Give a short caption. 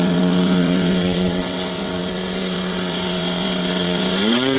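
Rossi .53 two-stroke glow engine on an RC model plane running on the ground.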